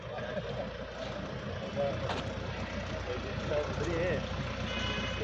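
A vehicle engine idling with a steady low rumble, under faint voices of men talking.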